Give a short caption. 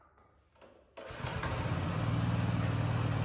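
Small single-cylinder gas engine on an air compressor, a Honda GX200 copy rated at 5.5 hp, being started. A short hiss (starting fluid) and a few rasping pulls on the recoil starter come first.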